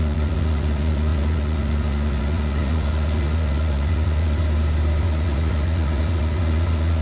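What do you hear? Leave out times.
Van's RV-7's piston engine and propeller droning steadily in flight, heard from inside the cockpit.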